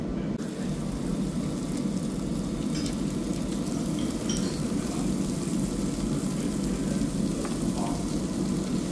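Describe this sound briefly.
Food sizzling on a Japanese barbecue grill over a steady low rumble, with a few light clicks.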